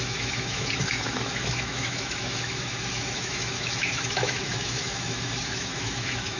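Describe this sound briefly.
Kitchen faucet running steadily into the sink while she rinses butter and flour off her hands under it.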